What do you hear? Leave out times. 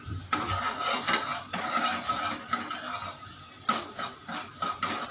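Metal spoon scraping and clinking against a small metal kadhai as melting butter is stirred.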